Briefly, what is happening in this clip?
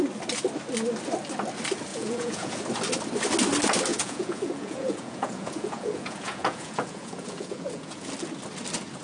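A flock of Pakistani high flyer pigeons cooing continually, many overlapping low calls, with scattered sharp clicks of beaks pecking grain from a trough.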